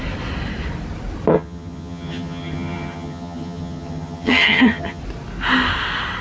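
A sharp knock about one and a half seconds in, then a short burst of a person's voiced sounds and, near the end, a long breathy exhale.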